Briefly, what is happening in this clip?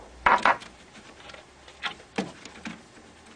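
Screwdriver and fingers working on the metal chassis and plastic wire connectors inside a DLP rear-projection TV: scattered clicks and taps.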